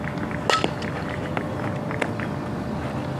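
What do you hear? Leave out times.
Several sharp smacks of a softball being hit and caught, irregularly spaced.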